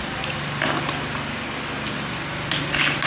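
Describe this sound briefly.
Plastic toy building blocks clicking and clattering on a tabletop as a hand picks through a pile of them: a scattering of light, irregular clicks.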